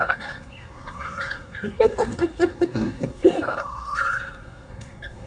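Rainbow lorikeets chattering and calling at close range, including two rising whistled calls, mixed with sharp clicks and taps as they feed from a small ceramic cup.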